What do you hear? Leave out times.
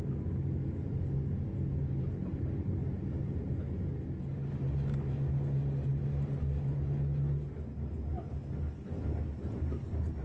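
Inside an Appenzeller Bahnen narrow-gauge rack train on the move: a steady low drone of the traction motors and running gear.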